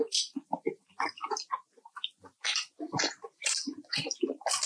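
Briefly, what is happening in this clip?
Close-miked chewing and biting of crispy fried chicken: many short, irregular crunches and wet mouth smacks, with a few brief pauses.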